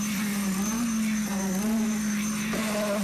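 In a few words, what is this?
concrete vibrator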